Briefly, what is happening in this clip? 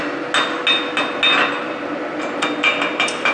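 Chipping hammer striking a steel fillet weld to knock the flux slag off a freshly laid flux-cored bead.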